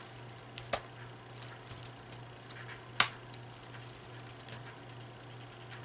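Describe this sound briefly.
Typing on a ThinkPad laptop keyboard with knit-gloved fingers: irregular, unhurried key clicks with pauses, and a handful of sharper, louder key strikes scattered among them.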